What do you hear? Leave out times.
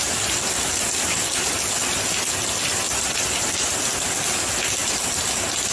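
Steady rain falling: an even hiss of rain with scattered sharper drip ticks.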